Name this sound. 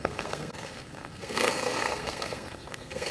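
hoe digging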